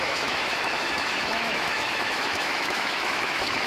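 Audience applauding steadily, with a few voices calling out above the clapping.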